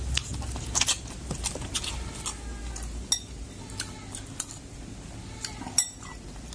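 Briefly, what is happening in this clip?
Close-up eating sounds: mouth chewing with frequent wet clicks and smacks, and a metal spoon clinking now and then.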